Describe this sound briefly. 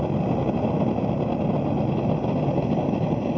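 Propane forge burner.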